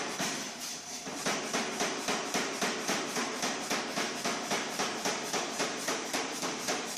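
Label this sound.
power hammer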